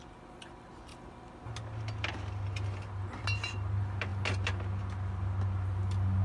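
A glass brandy bottle being lifted off a glass-topped table and its screw cap twisted open, with a string of sharp clinks and clicks. A steady low hum comes in about one and a half seconds in and grows louder.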